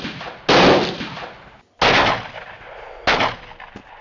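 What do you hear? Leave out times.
A long volley of gunshots.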